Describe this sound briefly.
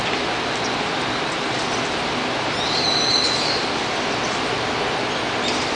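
Steady background noise.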